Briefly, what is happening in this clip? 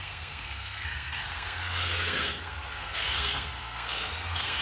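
Handheld power tool working on a steel security grill.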